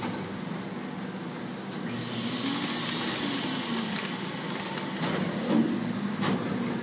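Vending machine's robotic suction arm working over the freezer bins: a steady motor hum, a burst of air hiss from the vacuum about one and a half seconds in, and a high whine that falls in pitch at the start and again near the end, with a few sharp clicks.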